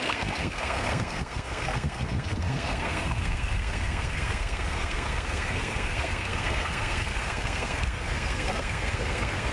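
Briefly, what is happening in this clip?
Shallow mountain stream rushing and splashing over granite rocks, heard close up as a steady rush of water.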